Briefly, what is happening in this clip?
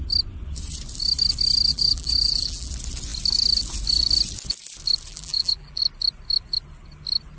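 Field cricket chirping.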